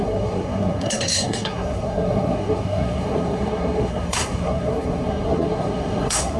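Metal clinking as tongs handle the tool on a steel block, then two sharp hammer blows about two seconds apart on a short slot punch held in tongs, driving it into hot steel. A steady hum runs underneath.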